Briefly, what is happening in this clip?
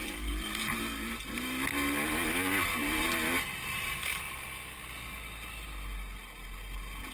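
KTM 200 XC-W two-stroke single-cylinder dirt bike engine rising and falling in pitch as the throttle is worked, with brush scraping and a few sharp knocks.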